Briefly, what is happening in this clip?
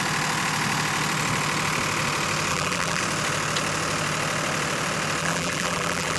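Diesel engines of a Sonalika DI 745 III tractor and a JCB 3DX backhoe loader running steadily under load as the backhoe pushes the tractor's mud-stuck, loaded trolley.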